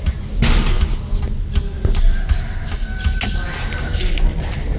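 Kia Pride CD5's hazard flasher ticking in a regular rhythm, a few ticks a second, over a steady low engine idle. One sharper, louder click comes about two-thirds of the way in.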